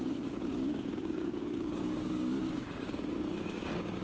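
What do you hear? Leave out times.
Honda CR250R two-stroke dirt bike with an aftermarket pipe, ridden hard, its single-cylinder engine revving up and down with the throttle throughout.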